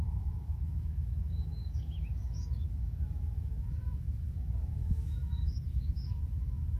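Steady low wind rumble on the microphone, with faint high bird chirps in two short clusters, about one and a half seconds in and again about four and a half seconds in.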